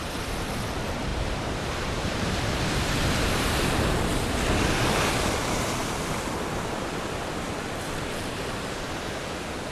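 Ocean surf breaking on a rock ledge: steady wash of waves, with one wave crashing on the rocks and swelling loudest about halfway through before easing back.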